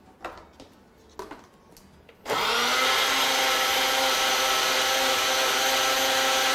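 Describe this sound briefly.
Countertop blender blending dragon fruit and fresh milk into juice: a few knocks as the jug is handled.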